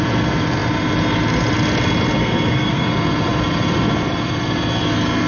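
Firefighting helicopter in flight, heard from on board: steady, loud engine and rotor noise with many held tones over a low rumble.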